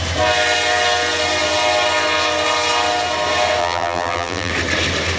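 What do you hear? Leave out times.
CSX freight train's locomotive horn blowing for the grade crossing.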